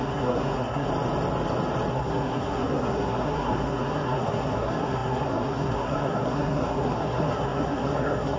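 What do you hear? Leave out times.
Steady drone of a combine harvester's engine and threshing machinery running at work, heard from inside its cab.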